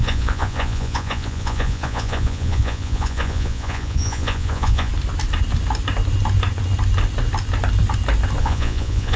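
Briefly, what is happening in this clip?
Spinning wheel in use, treadled at a steady pace: a continual run of light ticks and clicks from the wheel's moving parts, over a low hum.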